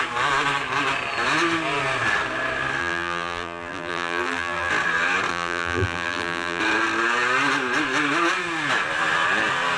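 150cc racing motorcycle engine heard from on board the bike, revving hard and then dropping in pitch several times as it shifts and brakes for the corners of a street circuit.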